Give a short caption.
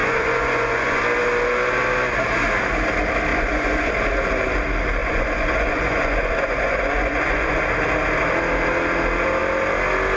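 Dirt-oval race car's engine at racing speed, heard from inside the car.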